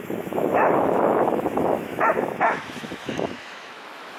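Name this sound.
animal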